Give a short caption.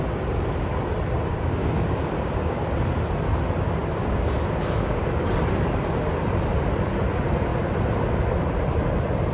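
A steady low rumble with a hiss over it, even throughout, with no horn blast.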